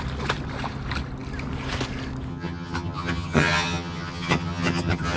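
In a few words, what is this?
fish splashing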